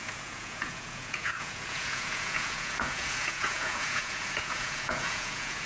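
Diced onion, carrot and potato frying in a little oil in a kadhai, a steady soft sizzle, while a wooden spatula stirs them, knocking and scraping against the pan about once a second.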